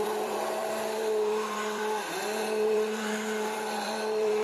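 Electric hand blender running steadily, its blade churning thick mango pulp; the motor pitch dips briefly about two seconds in, then recovers.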